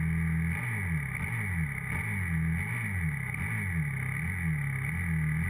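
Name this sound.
motorcycle engine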